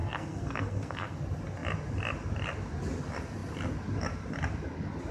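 Riding inside a Cleveland RTA Red Line rapid-transit car creeping along at about 5 to 10 mph: a low steady rumble with frequent short squeaks and creaks, two or three a second.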